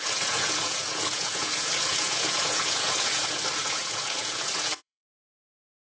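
Bathtub tap running, water pouring steadily from the spout into a partly filled, sudsy tub. It cuts off suddenly about four and a half seconds in.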